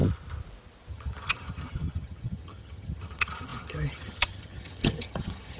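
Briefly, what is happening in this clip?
Barbed wire being handled and tied off at a wooden fence post.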